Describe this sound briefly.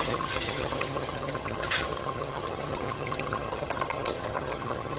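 Thick tomato and onion sauce with ground spices simmering in vegetable oil in a pot, bubbling with many small pops and spits, the sign that it is cooking down on the heat.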